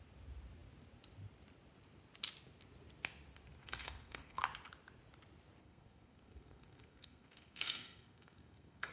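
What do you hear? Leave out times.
Intermittent small handling sounds of plastic bead cases and beads: short clicks, rattles and crinkles with quiet between.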